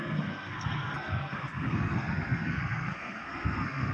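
A steady rumbling noise, uneven and fluttering in the low end, with no speech.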